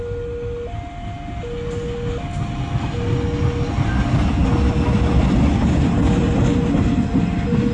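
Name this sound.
level crossing alarm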